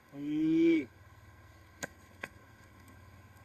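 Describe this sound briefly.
Sharp wooden knocks as a tight, freshly cut wooden crosspiece of a homemade camp table is knocked into its holes.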